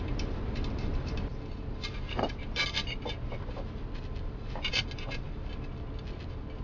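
Loose steel bicycle spokes clicking and clinking as they are handled and threaded through the rim and the hub motor's flange, with two louder clinks about two and a half and four and a half seconds in.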